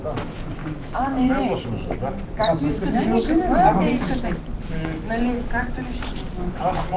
Buzludzha, Bulgaria, Backside - Echos at the Backside of Buzludzha
On the windy top of the mountain, where the socialist party of Bulgaria let built Buzludzha, there is a quiet place on the back of the building, where the echoes of the voices of the visitors, that are passing by, are caught.